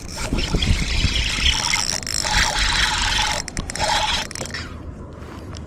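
Water splashing and trickling at the surface beside a bass boat as a hooked bass is reeled in on a spinning rod, dying down about four seconds in.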